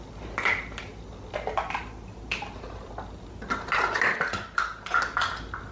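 Kitchen utensils and dishes clinking and knocking against a metal pot while cake-mix ingredients are measured in. A few separate knocks come first, then a quick run of ringing clinks in the last couple of seconds.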